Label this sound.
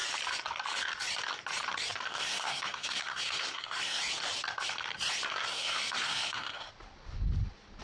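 spray paint can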